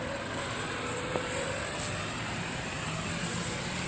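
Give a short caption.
Steady hum of a vehicle engine running outdoors, its pitch drifting slowly up and down.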